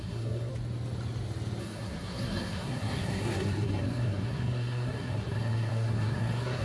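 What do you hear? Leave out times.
Motor vehicle noise: a steady low engine hum.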